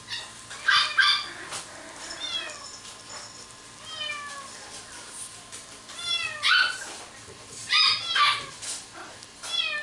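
Bernese mountain dog puppy whining: short, high-pitched cries that fall in pitch, repeated every second or two.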